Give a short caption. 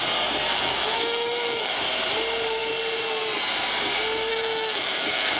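Baseball stadium crowd cheering and chanting, a steady roar of many voices.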